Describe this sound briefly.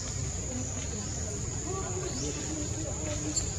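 Forest ambience.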